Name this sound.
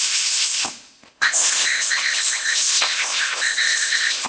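hiss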